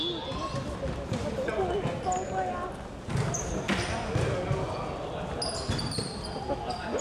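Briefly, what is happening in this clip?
Basketball bouncing on a wooden court, with players calling out to each other, echoing in a large indoor sports hall.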